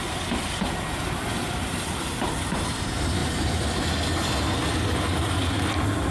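Green Mover LEX low-floor tram rolling past, its wheels clicking twice in quick succession over a rail joint, then again about two seconds later. A low rumble swells in the second half.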